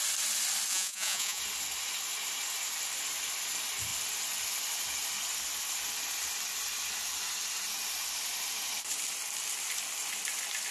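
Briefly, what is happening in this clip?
Beef sirloin steak and vegetables sizzling in a frying pan as they sear.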